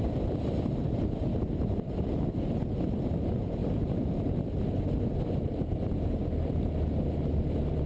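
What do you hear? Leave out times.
Steady wind rush on the microphone at road speed, with the even drone of the BMW R1200R's flat-twin boxer engine cruising underneath.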